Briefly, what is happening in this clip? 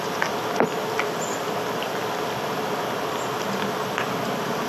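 Gray squirrel eating seeds and nuts from a stump: scattered sharp clicks of chewing and cracking.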